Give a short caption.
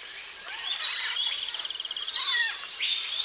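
Rainforest ambience: many birds calling and chirping over a steady high insect drone.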